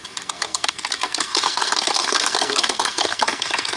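A group of people clapping, many quick claps that thicken about half a second in, with a few voices mixed in.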